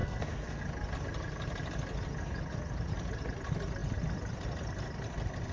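Busy street ambience: a steady low rumble of idling and passing vehicle engines with a general street din.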